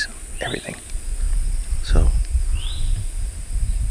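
A man whispering to the camera, with wind rumbling on the microphone.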